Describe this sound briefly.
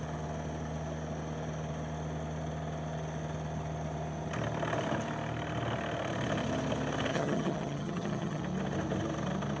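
Holder two-cylinder two-stroke diesel tractor engine running.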